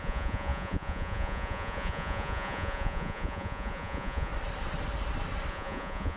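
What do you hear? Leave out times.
Wind rushing over the microphone of a road bicycle moving at race speed.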